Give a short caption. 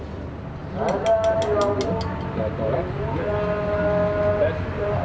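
A voice chanting in long, held, wavering notes with no beat, over a steady low background hum.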